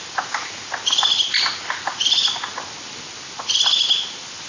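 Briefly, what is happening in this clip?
Small birds calling in a pine forest.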